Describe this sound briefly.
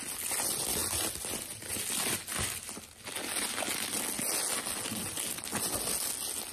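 Clear plastic stretch wrap crinkling and crackling as hands pull and peel it off a bundle of tea packs.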